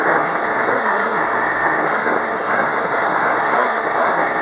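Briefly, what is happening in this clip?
Steady running noise aboard a tour boat under way: an even rush of wind and water with a low engine drone underneath.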